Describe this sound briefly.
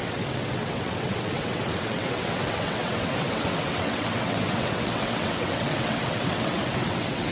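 Tahquamenon Lower Falls: river water pouring over the rock ledges and churning below, a steady, even rushing.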